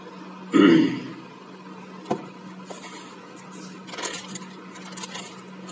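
A paper notebook being handled and its pages flipped over: a loud rustle about half a second in, a sharp click midway, then softer paper rustling. A steady low hum runs underneath.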